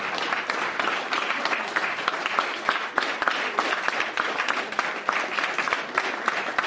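Audience applauding: dense, steady clapping from many hands, which cuts off suddenly near the end.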